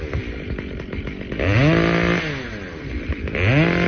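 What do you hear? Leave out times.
Makita (Dolmar) two-stroke chainsaw idling steadily, growing fainter as it is carried away.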